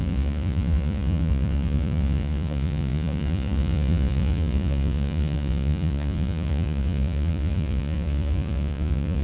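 Engines of classic military light vehicles, jeeps and a Land Rover, running at low speed as they drive slowly past over grass: a steady low rumble.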